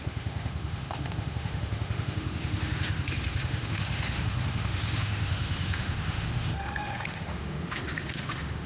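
Water poured in a stream onto cut fish pieces in a stainless steel bowl, trickling and splashing as the pieces are washed and rubbed by hand, with a fast low fluttering under it. The splashing is loudest in the middle, and there are a couple of sharp clicks.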